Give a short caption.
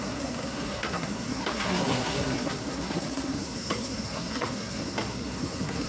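JCB 3DX backhoe loader's diesel engine running steadily as it digs and loads soil, with repeated metal clanks and knocks from the bucket and arm.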